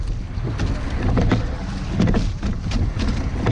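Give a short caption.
Rowing shell under way: wind buffeting the microphone over a steady rush of water along the hull, with repeated knocks and splashes as the oars work through their strokes.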